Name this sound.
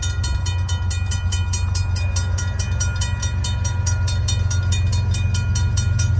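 train horn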